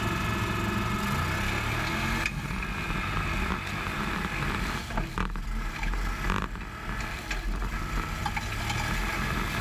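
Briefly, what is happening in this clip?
Formula offroad buggy's engine running hard at high revs, heard from inside the open cockpit.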